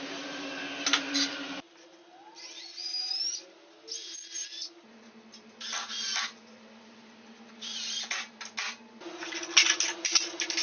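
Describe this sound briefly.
Homemade steel clamps and steel parts clicking, knocking and clattering on a steel workbench as the clamps are handled, cranked and set against wood, in scattered sharp knocks.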